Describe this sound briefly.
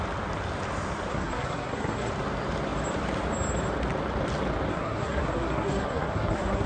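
Volvo FH13 tractor unit's diesel engine idling steadily, an even low rumble.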